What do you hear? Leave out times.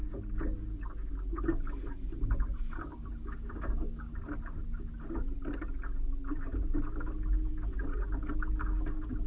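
Small fishing boat on the water: waves slap and knock irregularly against the hull over a low rumble of wind on the microphone. A low steady hum, which shifts pitch now and then, runs underneath.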